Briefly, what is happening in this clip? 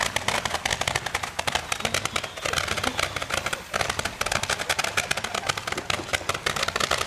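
A bundle of 36 Roman candles firing together, their shots popping in a fast, unbroken barrage like machine-gun fire.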